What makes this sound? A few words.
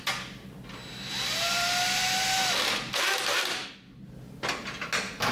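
cordless drill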